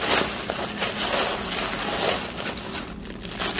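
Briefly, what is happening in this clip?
Plastic packaging crinkling and rustling unevenly as it is handled: a poly mailer bag and a clear plastic wrapper.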